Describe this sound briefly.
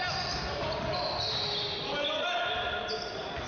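Indoor basketball game on a hardwood gym court: the ball bouncing, sneakers squeaking in short high chirps, and players calling out, all echoing in the large hall.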